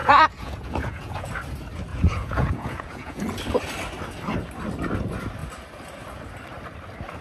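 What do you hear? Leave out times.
American bully dogs whining and panting around metal kennel gates, with scattered clicks and knocks.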